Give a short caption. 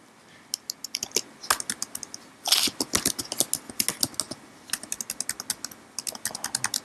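Typing on a computer keyboard.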